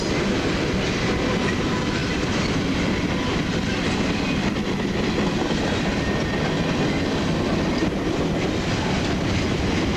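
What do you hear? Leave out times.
Freight cars (tank cars, boxcars and covered hoppers) rolling steadily past on the track: a continuous rolling noise of steel wheels on rail, with scattered sharp clicks as the wheels pass over the rails.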